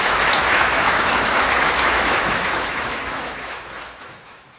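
Audience applauding, a dense patter of many hands clapping that holds steady for about three seconds and then fades away.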